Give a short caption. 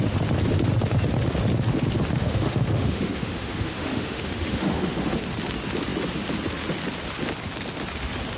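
Heavy rain falling.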